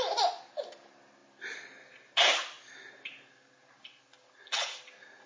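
A baby laughing and squealing: a short pitched giggle at the start, then sharp breathy bursts of laughter, the loudest about halfway through and another near the end.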